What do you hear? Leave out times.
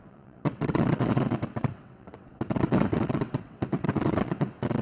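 Daylight fireworks display.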